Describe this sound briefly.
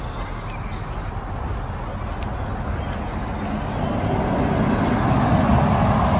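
Outdoor ambience.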